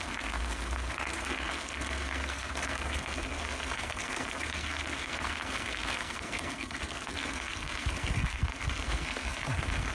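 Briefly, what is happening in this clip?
Bicycle tyres rolling over a dirt and gravel trail: a steady crackling hiss with many small clicks, over a low rumble.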